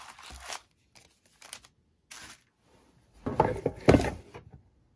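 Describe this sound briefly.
Packaging crinkling and rustling as it is handled, in irregular stretches broken by abrupt silent cuts.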